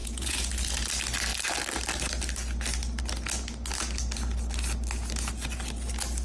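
Plastic wrapper of a Topps baseball card pack crinkling as it is torn open and pulled apart by hand, in irregular crackles that are loudest about two seconds in.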